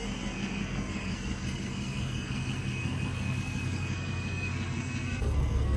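International flatbed tow truck's engine idling steadily with a low hum. About five and a half seconds in, the low rumble becomes louder and deeper.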